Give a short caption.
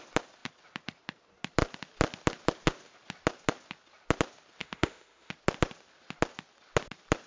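Aerial fireworks of a professional display going off in rapid volleys: dozens of sharp bangs and pops in quick succession.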